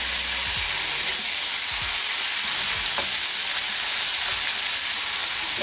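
Onion frying in hot mustard oil in a metal kadai: a loud, steady sizzle, with a metal spatula stirring through it.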